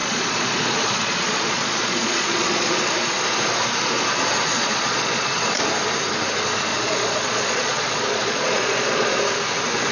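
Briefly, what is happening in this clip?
N gauge model train running along the track.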